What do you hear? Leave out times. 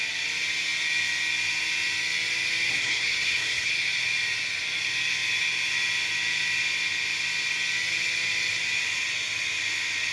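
Polaris Indy snowmobile's two-stroke engine running while riding along a trail, its pitch rising and falling gently with the throttle over a steady high hiss.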